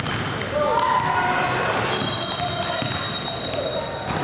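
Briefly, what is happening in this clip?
Many voices chattering in a large gym, with basketballs bouncing on the hardwood court throughout.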